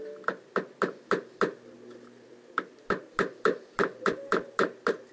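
Rapid sharp knocks on a front door, about three a second, in two runs: five raps, a pause of about a second, then nine more.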